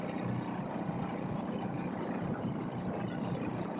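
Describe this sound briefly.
Engine of a motorized outrigger boat (bangka) running steadily underway through choppy sea.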